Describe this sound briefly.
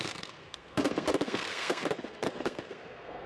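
Big Box firework cake firing shots.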